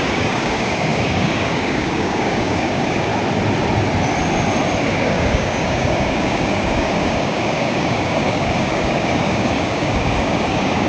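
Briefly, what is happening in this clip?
A river rushing over stones and shallow rapids: a steady rush of running water.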